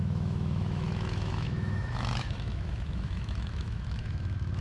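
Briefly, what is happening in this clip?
Steady low engine drone from a motor vehicle.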